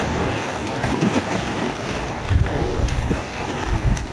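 Feet splashing and sloshing through shallow seawater, with scattered small splashes and a couple of duller thumps of water, over a steady wash of water noise.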